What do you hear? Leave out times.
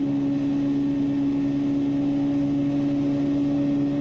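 Johnson two-stroke outboard motor running steadily with the boat under way, holding one even pitch throughout.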